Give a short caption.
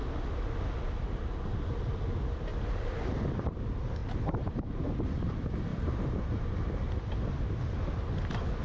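Steady wind buffeting the camera microphone of a gravel bike being ridden, with tyre and road noise underneath.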